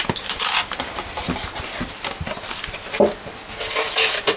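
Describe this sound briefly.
Scattered light clicks and knocks of glasses and a milk carton being handled on a steel kitchen counter.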